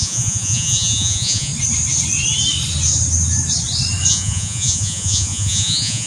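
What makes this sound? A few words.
birds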